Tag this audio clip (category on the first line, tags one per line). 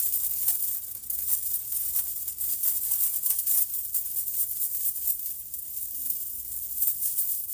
Sound effects > Objects / House appliances
crinkling
tinkle
wire
tinkling
crisp
sparkling
metal
shaking